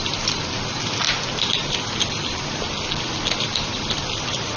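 Eurasian red squirrel chewing a piece of walnut: faint, crisp crunching clicks. A few sharper cracks come around one and a half seconds in and again near four seconds.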